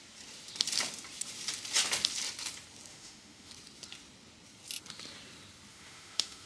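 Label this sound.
onion peeling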